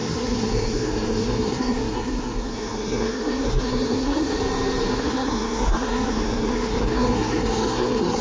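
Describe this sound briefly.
Compressed-air paint spray gun hissing steadily as it coats a steel door panel, with the air compressor running and a low hum that comes and goes.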